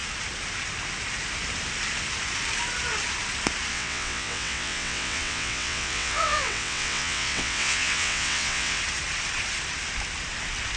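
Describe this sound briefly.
Steady faint hiss of outdoor background noise.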